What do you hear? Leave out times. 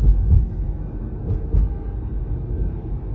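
Steady low road and tyre rumble inside the cabin of a Tesla Model 3 cruising at about 27 mph, with no engine note since the car is electric.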